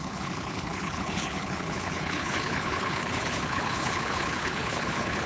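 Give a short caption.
A heavy truck's engine running steadily close by.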